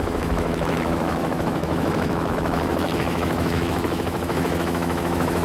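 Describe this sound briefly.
Helicopter running steadily with its rotor turning.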